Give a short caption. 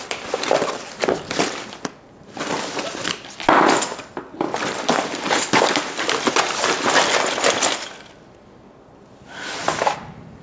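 Rummaging through a fabric backpack: clothes and packed items rustling, clicking and knocking against each other.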